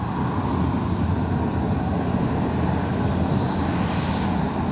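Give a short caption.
Jet airliners' engines running on the runway, a steady rushing noise.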